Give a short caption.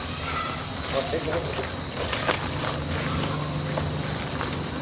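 Insects chirring in one steady, high-pitched tone, with faint distant voices now and then.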